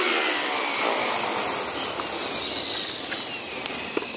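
JR Forza 450 electric RC helicopter spooling down after landing: the motor whine and rotor hum fall steadily in pitch and fade away.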